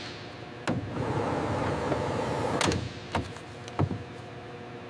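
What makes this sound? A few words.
metal fittings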